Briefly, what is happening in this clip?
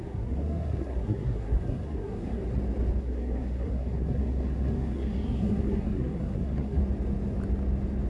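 A car driving along a city street, its engine and tyres making a steady low rumble with an engine hum.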